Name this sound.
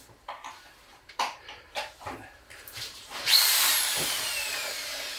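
drill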